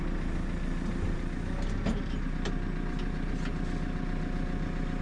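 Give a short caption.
Backhoe loader's diesel engine running, its pitch shifting up and down several times, with knocks and rattles over it.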